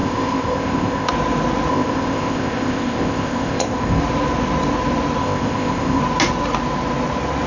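Multimeter probe tips tapping against a circuit board, four sharp clicks spread over several seconds, over a steady electrical hum with a whining tone.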